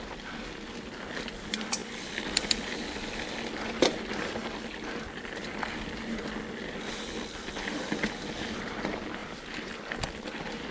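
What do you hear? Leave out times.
Mountain bike rolling over a rough dirt trail: steady tyre and rolling noise, with frequent sharp knocks and rattles from the bike over bumps and roots.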